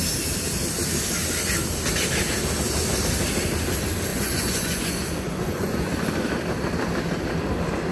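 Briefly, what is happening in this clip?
Freight train cars rolling past on a curved track: a steady rumble of wheels on rail.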